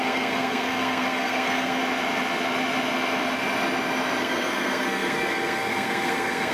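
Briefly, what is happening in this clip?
Motor-generator set running: an electric motor belt-driving an alternator with a steady whine.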